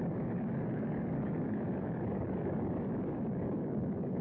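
Atlas-Centaur rocket lifting off: the steady, dense noise of its engines at launch, with no breaks or changes in level.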